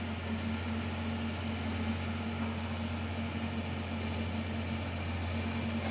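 Mini excavator's engine running steadily while its bucket digs in a narrow trench, with one brief knock near the end.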